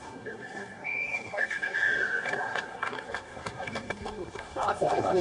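Rugby players' voices calling out on the pitch, with several long, steady whistle tones in the first half and a few sharp knocks about two and a half seconds in. The shouting grows louder near the end.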